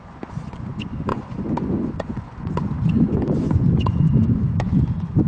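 Tennis ball pops off a racket and bounces on a hard court, a series of sharp clicks about every half second. A low rumble runs under the clicks from about one and a half seconds in.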